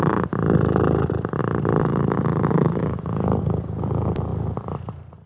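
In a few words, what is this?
cat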